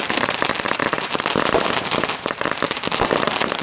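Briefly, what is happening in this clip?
Consumer fireworks going off at close range.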